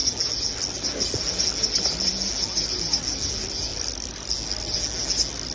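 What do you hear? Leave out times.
Spinning reel giving a high, fast, flickering chirr as a hooked trout is played on light tackle.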